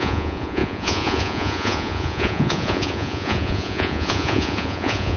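Honeycomb charcoal briquette punching machine running: a steady low motor hum with repeated sharp knocks of the press, about two a second.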